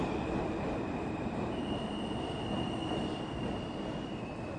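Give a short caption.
New York City subway train of R160A cars pulling into a station and slowing: a rumbling roll with a high, steady squeal that shifts in pitch a couple of times.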